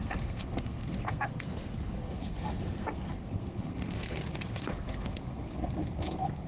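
Young chickens making short, soft clucks while they feed, with a single sharp click just before five seconds in.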